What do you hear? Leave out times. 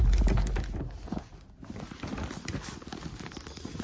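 Handling noise from a phone carried against a wrapped flower bouquet: irregular knocks and rustling of the wrapping.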